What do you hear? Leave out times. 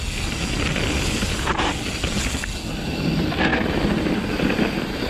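Mountain bike descending a dirt trail: a steady rush of wind over the bike-mounted camera's microphone with the rumble of tyres on dirt, and a few sharp knocks from the bike over bumps.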